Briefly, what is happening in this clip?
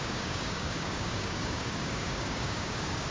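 A swollen, muddy river in flood, rushing and churning past a bridge pier.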